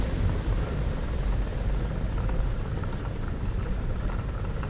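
Outdoor city street ambience: a steady low rumble with an even background hiss and a few faint scattered ticks and clicks over it.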